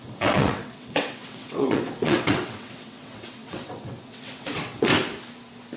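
A series of separate knocks and clunks of kitchen things being handled, like a drawer or cupboard being opened and shut. The loudest come about half a second in and about five seconds in.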